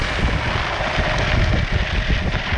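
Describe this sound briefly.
Electric skateboard on 120 mm Cloudwheels rolling over a dirt and gravel track: a steady rough rumble and crunch from the wheels, with wind buffeting the microphone.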